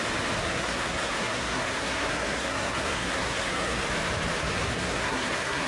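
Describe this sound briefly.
River water pouring over a concrete weir: a steady, even rushing.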